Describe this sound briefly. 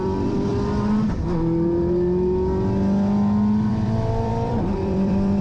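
Vauxhall 2.3-litre XE four-cylinder race engine on individual throttle bodies, heard from inside a Toyota Starlet KP61's cabin while lapping a circuit. The engine note falls under braking.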